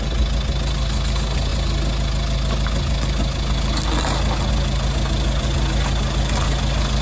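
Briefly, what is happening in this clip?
A motor vehicle's engine running steadily: a low, even rumble with a steady hum.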